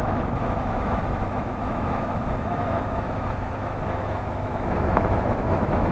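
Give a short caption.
Motorcycle engine running while riding along a street, with wind rumbling on the microphone.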